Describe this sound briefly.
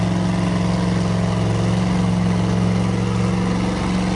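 Mega truck's engine running hard at high revs as the truck churns through a mud pit on tractor tires.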